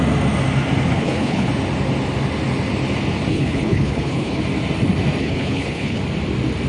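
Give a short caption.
Diesel engines of heavy earthmoving machinery, a crawler bulldozer among them, running steadily with a continuous mechanical rumble.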